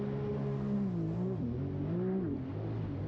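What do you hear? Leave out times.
Sea-Doo jet ski's Rotax engine running hard at speed, its pitch rising and falling again and again as the throttle works, over a steady rush of water and spray against the hull.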